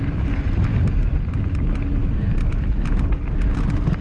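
Wind buffeting the microphone and tyre noise of a mountain bike riding fast over a rocky trail, with scattered clicks and rattles throughout.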